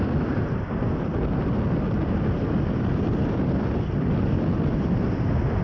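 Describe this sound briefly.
Boeing 787-8 Dreamliner's jet engines at takeoff thrust as the airliner rolls down a wet runway, lifts off and climbs away. The noise is loud and steady.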